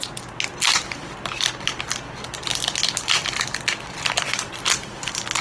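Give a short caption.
Foil wrapper of a Pokémon Hidden Fates booster pack crinkling and crackling as it is handled and torn open by hand, in irregular bursts.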